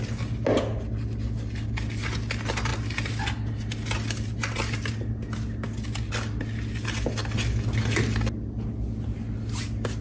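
Wire whisk stirring dry flour and salt in a mixing bowl: soft scratchy strokes with light ticks, and one sharp knock about half a second in. A steady low hum runs underneath.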